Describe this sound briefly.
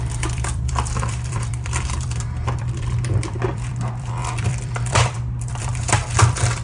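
Plastic wrapping being crinkled and torn off a small cardboard box by hand, an irregular crackling with a few sharper snaps.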